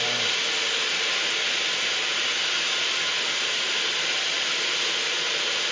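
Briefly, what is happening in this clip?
Steady, loud hiss of a vintage steam car's boiler being blown down through its open bottom valves. Superheated water at about 600 psi flashes into steam as it blasts out under the car, clearing mud and sediment from the boiler bottom.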